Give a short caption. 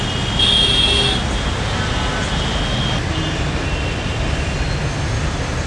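Steady rumble of road traffic.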